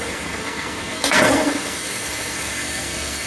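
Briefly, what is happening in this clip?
Besan fafda strips deep-frying in hot oil in an iron kadhai.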